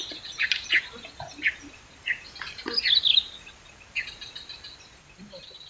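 Birds chirping: short, high calls repeated every half second or so, several of them sliding downward in pitch.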